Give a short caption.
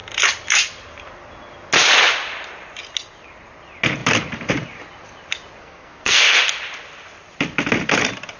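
Suppressed AR-15 rifles in 7.62x39 and 5.56 fired into the dirt.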